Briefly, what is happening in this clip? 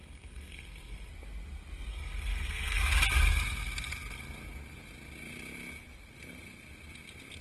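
Dirt bike engines passing close by.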